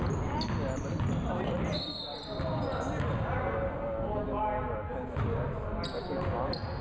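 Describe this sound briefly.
A basketball game in a gym: a basketball bouncing on the hardwood court, with short sharp knocks and the voices of players and spectators mixed in.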